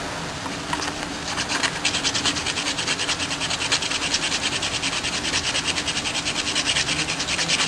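Wood being sanded by hand on sandpaper on a wooden bench: rapid, even back-and-forth scratching that starts about a second in. A single knock sounds just before, near the start.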